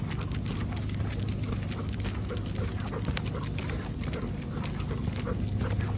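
Footsteps of a basset hound and its walker on a concrete sidewalk: many light, irregular clicks over a steady low hum.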